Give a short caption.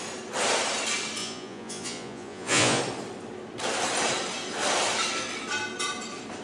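Ceramic floor tile cracking and clattering as a floor scraper machine's blade breaks it off a concrete slab: a rapid, irregular string of sharp cracks, clinks and knocks over a steady background noise.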